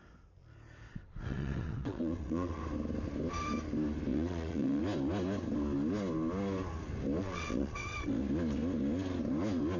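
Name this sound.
dirt bike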